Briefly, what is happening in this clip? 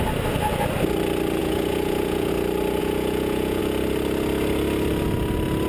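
Go-kart engine running hard at speed, its note dropping away and picking up again a few times through the corners, with a steady rush of wind noise over it.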